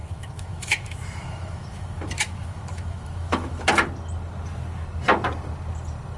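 Hand-tool work on a truck engine: a handful of sharp clicks and knocks spread over several seconds, over a steady low hum.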